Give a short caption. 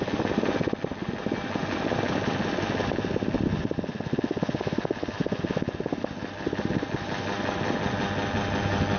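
Niga FC05-50 18-inch mini ceiling fan running.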